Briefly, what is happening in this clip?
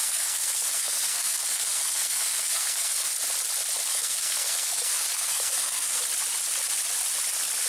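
Small waterfall spilling over a layered rock ledge into a shallow pool: a steady rush of falling water, mostly a high hiss with little low rumble.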